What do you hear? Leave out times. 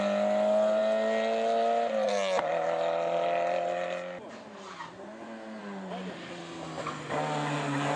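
Small four-cylinder rally hatchbacks driven hard up a hill-climb course, one after the other. Each engine's pitch climbs under full throttle and drops sharply at every gear change.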